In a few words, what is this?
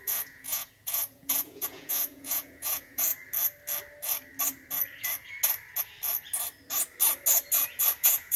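bat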